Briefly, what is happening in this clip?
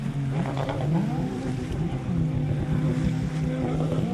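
Motorized watercraft running at speed, the engine pitch rising and falling over and over, with more than one tone gliding at once.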